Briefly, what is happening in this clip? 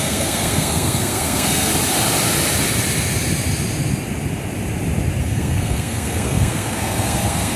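Ocean surf breaking and washing up the sand in a steady rush, with wind rumbling on the microphone.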